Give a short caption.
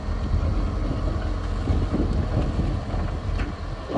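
Heavy diesel earthmoving machinery running under load.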